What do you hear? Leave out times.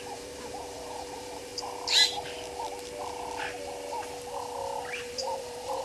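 A chorus of frogs calling together in a dense, continuous warble, over a steady low hum.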